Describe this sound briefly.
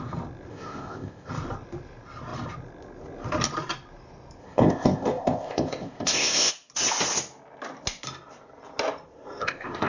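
Adjustable hand reamer with a pilot guide being turned through bronze main bearings, scraping and rasping in irregular strokes as it cuts, with small metallic clicks.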